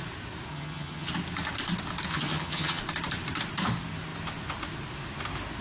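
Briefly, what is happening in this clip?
Typing on a computer keyboard: two quick runs of key clicks.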